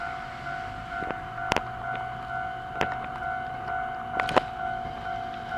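Level-crossing warning bell ringing in a steady repeating pattern while an E217 series electric train passes slowly. A few sharp clacks come from the train's wheels on the track.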